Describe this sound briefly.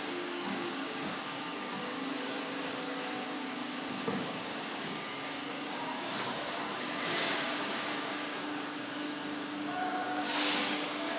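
COMAC CA-2006 plate bending roll running with no plate in it.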